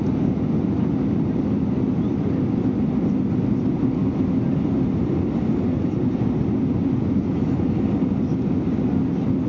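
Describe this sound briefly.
Airbus A319 cabin noise heard from a window seat over the wing on approach: a steady rush of airflow and the CFM56-5B5 turbofan engines running, with a steady low hum in it.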